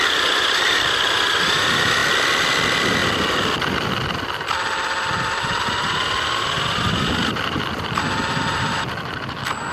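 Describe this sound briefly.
Electric motor and drivetrain of an Absima AB1BL 1:10 brushless RC buggy whining, the pitch rising and falling as the speed changes, over a rough rolling noise from the tyres.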